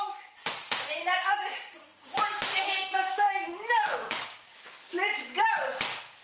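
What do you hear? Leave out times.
Boxing gloves landing one-two punches on a Thai pad.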